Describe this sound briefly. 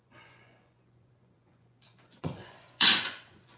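Laminate flooring plank being tilted down and pressed into its joint by hand.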